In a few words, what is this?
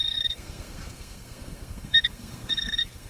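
pinpointer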